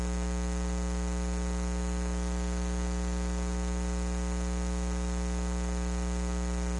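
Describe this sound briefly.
Steady electrical mains hum: a low buzz with many evenly spaced overtones over a faint hiss, unchanging throughout.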